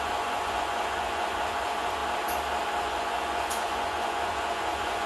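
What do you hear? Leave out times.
Steady mechanical whir and hiss of a film projector running, with a held hum under it and a couple of faint ticks.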